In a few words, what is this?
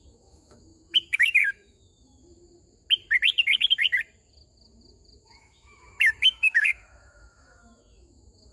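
bulbul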